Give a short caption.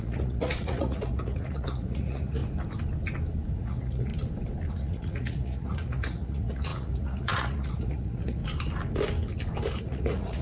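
Eating crunchy hard taco shells: chewing and biting with scattered crisp crackles.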